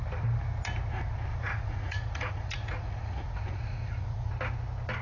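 Scattered small clicks and taps, about eight in all, from hands handling a paintball gun set up to fire .22 pellets at its breech, over a steady low hum. No shot is fired.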